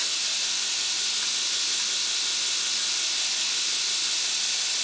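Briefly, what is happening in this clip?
A 2x72 belt grinder's abrasive belt grinding the edge of a Damascus steel knife blank down to its profile.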